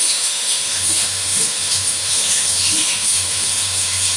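Kitchen tap running into a sink: a steady splashing of water.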